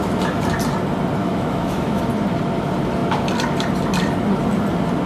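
Steady hum of a room, with scattered light clicks and taps in two small clusters, near the start and a little past the middle.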